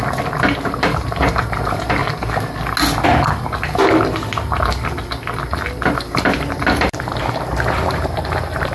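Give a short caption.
Pork sinigang broth bubbling steadily in a pan on the stove.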